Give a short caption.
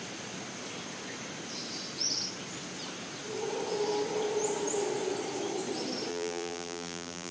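Rainforest ambience: a steady high insect drone under short bird chirps scattered throughout.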